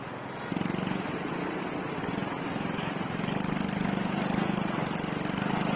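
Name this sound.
motorcycle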